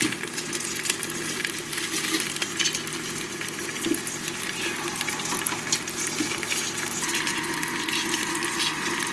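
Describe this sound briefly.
A mass of live baby crabs crackling and clicking in a stainless steel pot, a steady sizzle-like crackle with scattered sharp clicks.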